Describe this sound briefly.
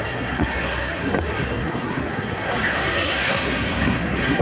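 Freight cars of a mixed freight train rolling past on the rails: a steady rumble of wheels with many sharp clicks over rail joints and a thin wheel squeal.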